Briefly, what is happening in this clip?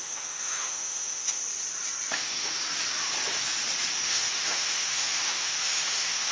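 Insects trilling in a steady high-pitched chorus, with a few light knocks and rustles mixed in. The chorus level jumps abruptly several times.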